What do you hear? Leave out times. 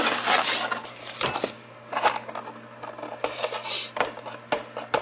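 Handling noises on a workbench: scattered clicks, knocks and short rustles as engine parts, packaging and the camera are moved about, over a faint steady hum.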